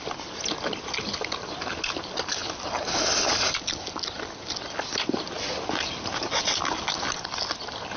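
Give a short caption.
Close-miked eating.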